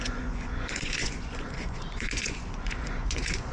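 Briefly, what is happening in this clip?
Garden shears snipping through the tough scales down the top of a longnose gar's back: a run of irregular sharp cracking snips.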